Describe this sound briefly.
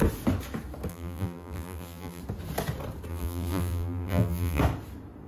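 A cardboard box being opened by hand: scattered scrapes and knocks of the cardboard as the tab is pulled and the flaps are folded back.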